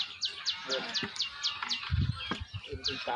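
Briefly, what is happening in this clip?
Domestic fowl calling.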